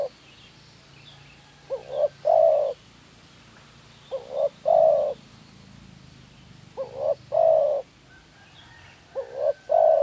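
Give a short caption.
Spotted dove cooing.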